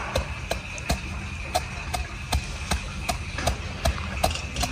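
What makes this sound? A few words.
mortar and pestle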